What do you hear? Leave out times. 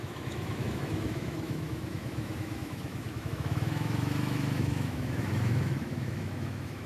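Water trickling and splashing down a stacked-stone garden fountain into its round basin, over a steady low rumble.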